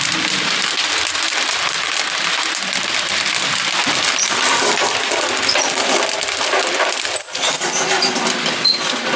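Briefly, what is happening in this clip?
Wood fire crackling and hissing in the firebox of a wood-fired kiln during stoking.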